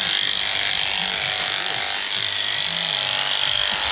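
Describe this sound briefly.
A sheep-shearing machine's handpiece running steadily, its cutter buzzing as it clips through a sheep's wool.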